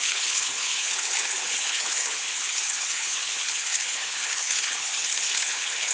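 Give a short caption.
N gauge model trains (an E233 series and an E351 series) running on an elevated track.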